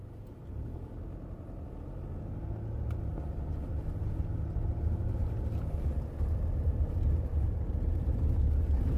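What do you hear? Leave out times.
Toyota Hilux/SW4 being driven, heard from inside the cabin.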